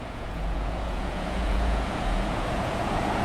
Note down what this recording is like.
H4n Zoom, walk through old city over Wettsteinbrücke and then left